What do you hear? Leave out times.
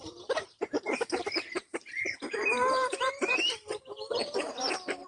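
Silkie chickens clucking softly, in short pitched calls that come in bouts with brief pauses between.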